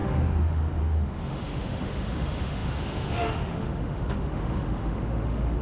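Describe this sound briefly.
Heavy road traffic rumbling steadily.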